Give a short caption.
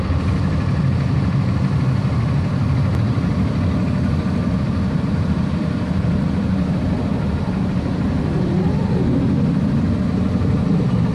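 KME fire engine's diesel engine idling steadily.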